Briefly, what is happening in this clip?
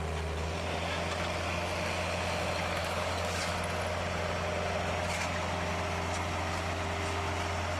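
Diesel engines of a Bobcat skid-steer loader and a small tractor idling, a steady low drone, with occasional faint knocks and scrapes of shovels and picks on packed ice.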